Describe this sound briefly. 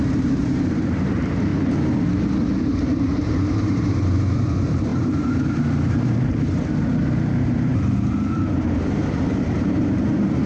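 Dirt track race car engine running hard at racing speed, heard from inside the cockpit. Its pitch rises on the throttle down the straights and falls back into the turns, lap after lap.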